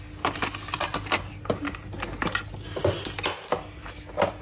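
Plastic lunch boxes being opened by hand: latches snapping and lids clacking against the boxes and the countertop, a string of sharp, irregular clicks and knocks.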